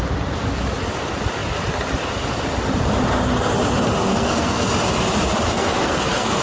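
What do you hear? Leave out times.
Road traffic hissing on rain-wet streets.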